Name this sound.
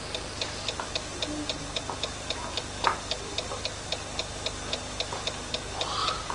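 clock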